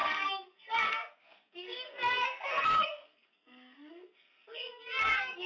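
Two young children singing together without accompaniment, in short phrases with brief breaks between them, softer for a moment past the middle.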